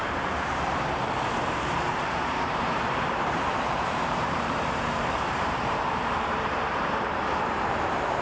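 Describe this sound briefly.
Steady roar of jet engine noise from aircraft on the airfield, mixed with road traffic.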